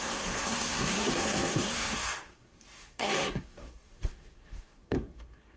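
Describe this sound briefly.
DeWalt cordless drill driving a screw into a wooden bracket block.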